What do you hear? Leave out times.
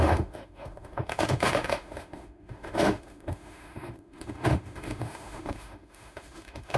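A cardboard parcel being unpacked by hand: a string of irregular rustling, crinkling and tearing bursts of packaging as the contents are pulled out.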